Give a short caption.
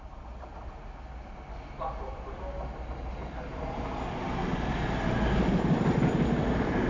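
A CrossCountry Voyager diesel multiple unit arriving at the platform.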